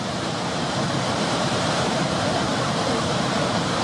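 Niagara's Horseshoe Falls: the steady rushing of a huge volume of water pouring over the crest, swelling slightly in the first second.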